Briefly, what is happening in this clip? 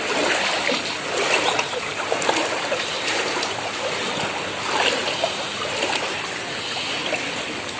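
Floodwater in a street sloshing and splashing as someone wades through it.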